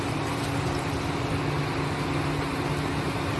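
Steady hum and hiss of an induction cooktop running with its cooling fan, under hot frying oil, with one light tap of a steel spatula about a third of half a second in.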